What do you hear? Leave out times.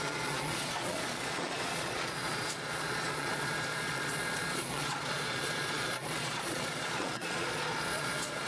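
Automatic coffee packaging machine with a vibratory bowl feeder running: a steady low hum under a constant rattle of small items and irregular sharp clicks and knocks from the mechanism.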